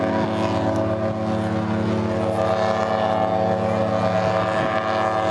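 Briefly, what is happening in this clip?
Steady, deep drone from a vessel on the water: one held chord of tones with many overtones.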